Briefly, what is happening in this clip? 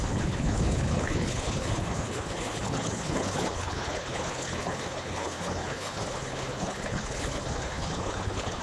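Loud, steady rushing of wind and water, with wind buffeting the microphone.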